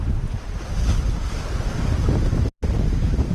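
Wind buffeting the microphone in heavy low gusts, over waves washing against shoreline rocks. The sound cuts out completely for an instant about two and a half seconds in.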